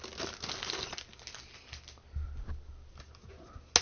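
Packaging crinkling and rustling as it is handled and opened, densest in the first second, then quieter handling, with one sharp click near the end.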